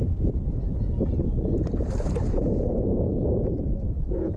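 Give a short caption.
Wind buffeting the microphone as a steady low rumble, with water sloshing against a boat hull.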